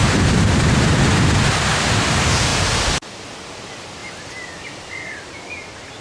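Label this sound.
wind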